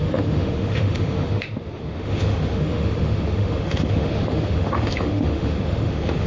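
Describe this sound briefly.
Close-miked mouth sounds of eating soft chocolate cake with a spoon: chewing and wet smacking, broken by scattered sharp clicks. A faint steady hum runs underneath.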